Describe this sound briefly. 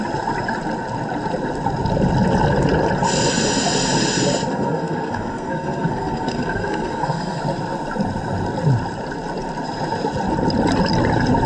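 Scuba regulator breathing heard underwater.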